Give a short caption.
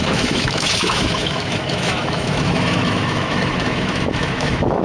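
Suzuki 40 hp outboard motor idling with a steady low rumble, with scattered small knocks and splashes.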